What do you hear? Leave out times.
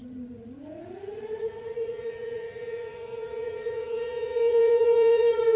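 ACA P-15 outdoor warning siren sounding its wavering Attack signal, the town's fire-call signal, heard from about a quarter mile away.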